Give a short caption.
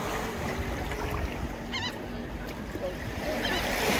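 Shallow seawater sloshing and lapping at the water's edge around feeding sharks.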